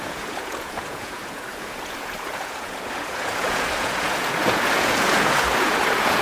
Kıran Mahallesi, Menteşe/Muğla, Turkey - Waves 2
Karya Beach Camp, night time, sounds of waves by the rocks
Unnamed Road, Menteşe/Muğla, Turkey